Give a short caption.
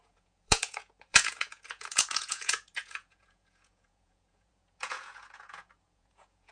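Thin-walled 3D-printed plastic vases being crushed by hand.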